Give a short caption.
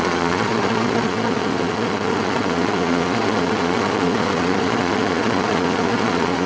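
Case 1150 bulldozer's six-cylinder diesel engine running steadily.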